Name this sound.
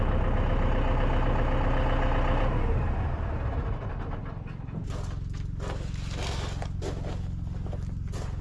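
pavers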